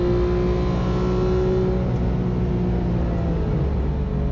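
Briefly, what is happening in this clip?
Sports car engine on a race circuit, lapping hard: the engine slows early on.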